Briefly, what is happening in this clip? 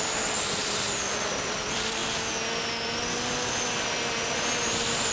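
Electric motor and propeller of a C1 Chaser FPV model plane in flight, heard from on board: a steady whine over the rush of air.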